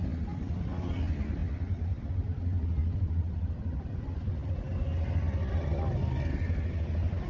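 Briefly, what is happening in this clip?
Steady low engine hum from a vehicle in street traffic.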